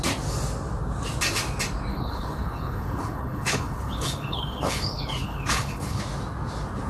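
Steady low hum with scattered sharp clicks, about eight in all, and a few short high chirps that bend up and down around the middle.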